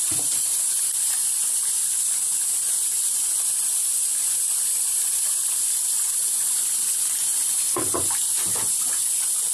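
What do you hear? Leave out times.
Tap water running steadily into a sink full of whetstones.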